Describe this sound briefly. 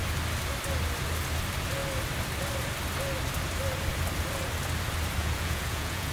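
Steady rainfall.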